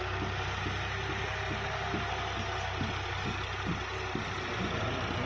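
Massey Ferguson 260 Turbo tractor's three-cylinder diesel engine running steadily while the tractor works a heap of soil, with short sharp knocks at uneven intervals over the engine hum.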